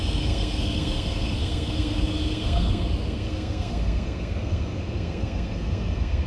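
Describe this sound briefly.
Komatsu excavator's diesel engine running at low idle, heard inside the cab, as the upper structure swings around.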